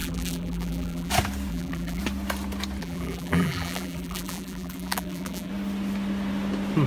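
A steady low hum runs throughout, with scattered light clicks and handling sounds of tool packaging and a few brief voice sounds.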